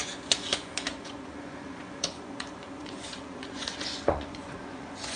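A phone and its plastic stand being handled on a wooden floor: scattered small clicks and taps, one sharper knock about four seconds in, and a short rustle near the end.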